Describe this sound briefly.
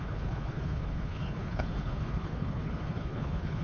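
City road traffic: a steady low rumble of engines and tyres.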